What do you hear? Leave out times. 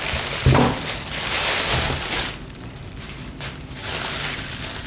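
Handling sounds.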